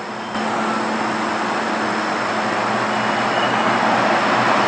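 Outdoor road traffic noise: a steady hiss that steps up about half a second in, then slowly grows louder.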